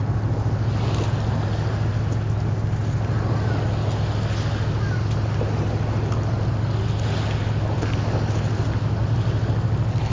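A boat engine idling: a steady low drone with a fast, even throb.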